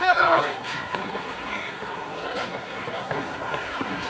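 A loud shouted call on the pitch about half a second in, then steady outdoor background of crowd chatter and players running during a street-football game.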